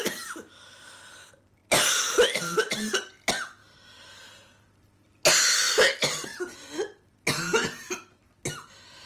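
A woman coughing hard with flu, in about five fits of several rapid coughs each, drawing breath between the fits.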